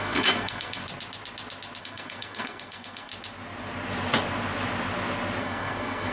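Gas stove's electric igniter clicking rapidly as the burner is lit, about nine clicks a second for nearly three seconds before it stops. A single click follows about a second later.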